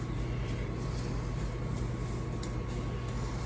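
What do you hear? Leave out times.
Steady low mechanical hum, like a household appliance or air conditioning running, with a few faint soft pats of a paper towel being pressed onto raw pork shoulder.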